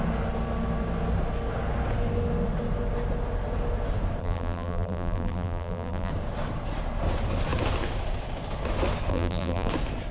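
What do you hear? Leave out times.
Cabin noise of a Mercedes-Benz OF 917 medium bus under way at about 40–50 km/h: steady diesel engine rumble and road noise.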